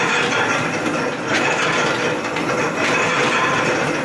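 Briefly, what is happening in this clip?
Offset printing press running as it prints non-woven carry bags.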